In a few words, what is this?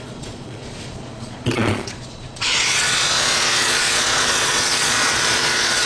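hair clippers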